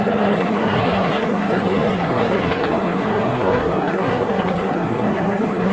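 1983 Mack fire engine's diesel engine running steadily while driving, heard from on board, with faint rattles over the drone.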